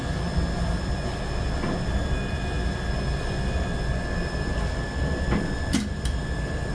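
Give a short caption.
Sharp clicks from the elevator control cabinet's contactors and relays, about half a dozen at irregular intervals, as the test buttons on the panel are pressed. Under them runs a steady low drone with a thin high whine.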